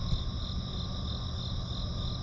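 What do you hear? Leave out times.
Chorus of crickets and other insects: steady high trilling, one voice pulsing rhythmically, over a low steady rumble.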